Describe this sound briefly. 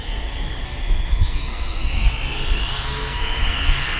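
Electric motor and 15x8 wooden propeller of a large RC plane (Avios Grand Tundra) whining in flight, with flaps down.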